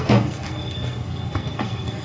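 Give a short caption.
A hand crumbling and pressing drained chhena against a stainless steel plate.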